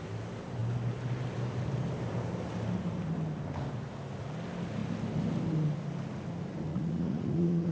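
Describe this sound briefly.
High-performance powerboats running at speed on big outboard engines, one pass after another: a loud engine drone that rises and falls in pitch and changes abruptly a few times. The first is an MTI on quad Mercury 450R supercharged V8 outboards.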